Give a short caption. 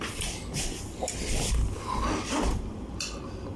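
Handling noises: rustling and scraping with two soft low thumps as a person sits down and picks up a stainless steel cup.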